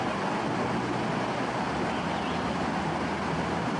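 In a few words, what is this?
stream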